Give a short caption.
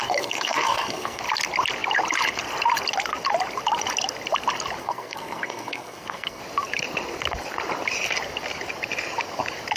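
Water splashing and sloshing close to the microphone, mixed with irregular clicks and rustles of gloved hands handling a caught fish near the lens.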